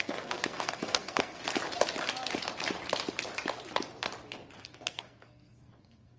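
Audience applauding: dense clapping that thins out and dies away about five or five seconds in.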